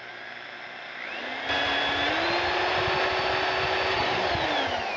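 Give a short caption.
Corded electric drill with a 1/4-inch bit boring a vent hole through a rocket body tube.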